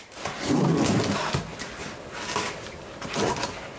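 Rustling and a few sharp light knocks as objects are handled on a tabletop, loudest in the first second and a half.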